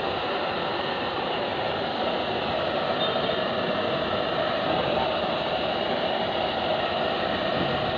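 Handheld hair dryer running steadily, blowing hot air onto a vinyl sticker to soften its adhesive and work out air bubbles.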